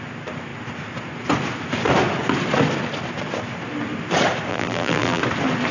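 Boxing gloves landing in a sparring exchange: sharp thuds in two flurries, the first starting about one and a half seconds in, the second a little past the middle.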